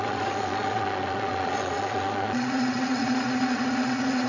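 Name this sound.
lathe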